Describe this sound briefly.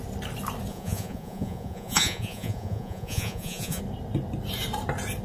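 Small metal whisk stirring thick chickpea-flour batter in a ceramic bowl, faintly scraping with occasional clinks against the bowl.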